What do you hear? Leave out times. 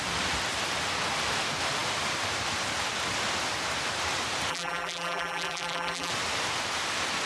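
Heavy, steady rain.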